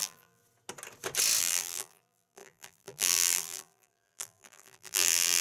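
Cordless impact wrench hammering lug nuts loose, in about four short bursts with pauses between them.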